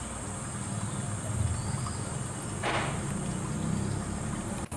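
Outdoor ambience: a steady low rumble under a continuous high-pitched drone, with one short, harsh rasping noise about three seconds in.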